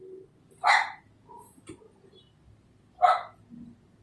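A dog barking twice, about two and a half seconds apart.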